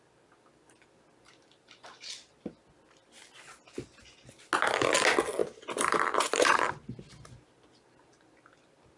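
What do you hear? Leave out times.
Kittens moving about close to the microphone.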